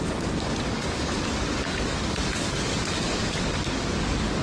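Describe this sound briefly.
Steady wind and ocean surf noise, with wind rumbling on the microphone and a few faint ticks.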